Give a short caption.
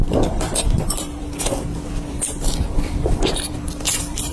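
Close-miked eating of a soft cream-filled sponge bun: bites, wet chewing, lip smacks and mouth clicks, over a faint steady hum.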